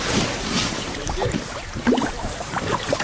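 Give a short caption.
Scattered knocks, taps and rustles of fishing gear being handled in an inflatable boat, over a low rumble.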